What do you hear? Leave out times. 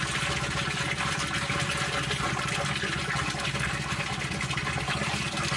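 Water gushing from a plastic pipe into a round concrete tank, splashing into the water already in it, with the steady hum of an engine running underneath.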